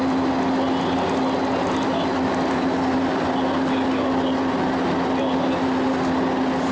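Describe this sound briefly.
Steady running noise inside the cabin of a JR Special Rapid electric commuter train at speed: an even rushing noise with a constant low hum under it.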